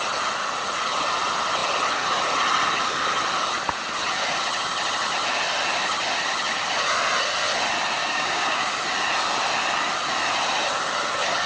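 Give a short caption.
Electric heat gun running, a steady rush of air from its blower, drying fresh emulsion paint on the wing.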